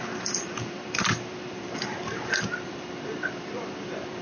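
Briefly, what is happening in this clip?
Scattered computer keyboard keystrokes.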